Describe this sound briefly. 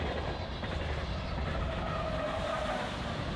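Freight train of covered hopper cars rolling past, its wheels clicking over the rail joints in a steady rhythm.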